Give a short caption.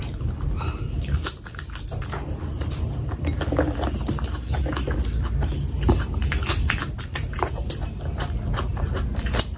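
Close-miked chewing of a full mouthful of rice and curry, with many short mouth clicks and smacks over a steady low hum.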